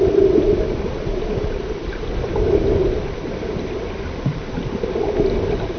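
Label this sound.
underwater noise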